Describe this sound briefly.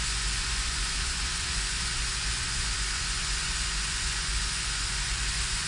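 16mm film projectors running: a steady mechanical whir and low hum with hiss on top.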